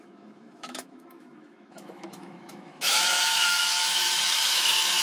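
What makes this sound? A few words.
jigsaw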